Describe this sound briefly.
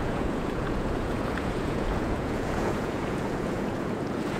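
Small waves washing in over a sandy, pebbly shore among rocks.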